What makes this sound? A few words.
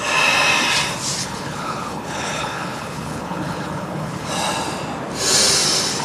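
breathing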